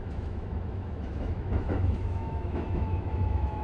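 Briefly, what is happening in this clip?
Running noise inside a Keikyu 1000 series car with Toyo hybrid SiC-VVVF traction control: a steady low rumble of wheels on rail with a few knocks over rail joints.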